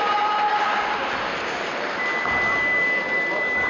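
Crowd noise in a large sports hall, with voices shouting from the stands during a karate bout. A steady high tone comes in about halfway through and holds to the end.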